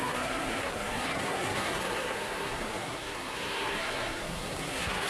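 Ocean surf washing in, a steady rush of water noise that swells briefly near the end.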